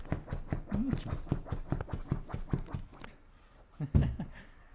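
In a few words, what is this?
dog scratching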